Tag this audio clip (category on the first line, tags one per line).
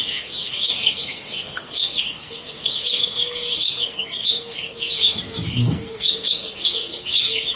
Soundscapes > Nature
bees
nature
field-recording
ambience